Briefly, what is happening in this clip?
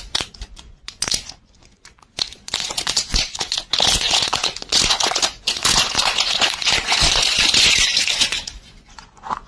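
Thin plastic candy wrapper being torn and peeled off a large ball lollipop, crackling and crinkling in two long stretches.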